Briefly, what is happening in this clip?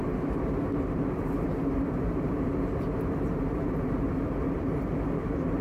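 Steady cabin noise of an airliner in flight: the even rush of engines and airflow with a constant low hum running under it.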